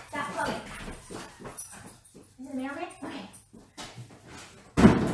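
A dog barking and whining, with indistinct voices in the background and one loud, sudden sound near the end.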